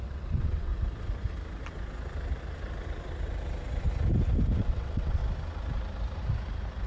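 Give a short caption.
Road traffic noise.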